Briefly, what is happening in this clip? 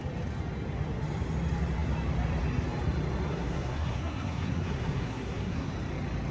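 Steady rumble of street traffic, with faint, brief scrapes here and there as a hand blade strips the rind from a stalk of sugar cane.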